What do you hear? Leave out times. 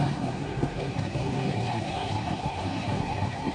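Small motorcycle-type engine of a tuk-tuk running steadily, heard from inside its open passenger cab.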